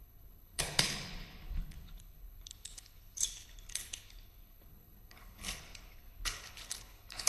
Sound effects > Objects / House appliances
Our apartment door opening and closing
doors, door, lock, closing, apartment, opening